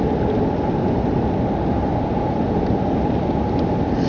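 Steady low rumbling noise, with a brief faint hiss about four seconds in.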